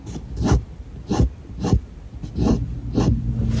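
Fine-tip pen scratching short strokes across paper as gill lines are drawn, faint, about two strokes a second.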